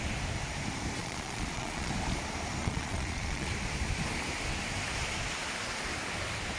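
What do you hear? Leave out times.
Small surf washing up on a sandy beach, with wind on the microphone.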